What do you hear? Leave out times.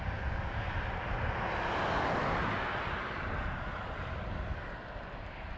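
A passing vehicle.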